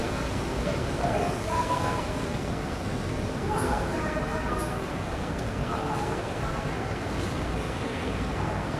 Ln., Fuying Rd., Xinzhuang Dist. - Small alley
Small alley, Sound from Factory, Traffic Sound
Zoom H4n +Rode NT4